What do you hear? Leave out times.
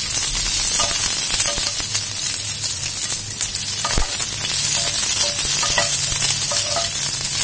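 Onion and capsicum pieces sizzling steadily in hot oil in a nonstick pan while a wooden spatula stirs them.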